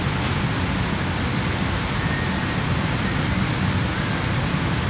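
Steady rushing noise at an even level throughout, with no distinct strikes or calls standing out.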